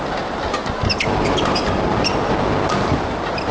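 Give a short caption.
Badminton rally.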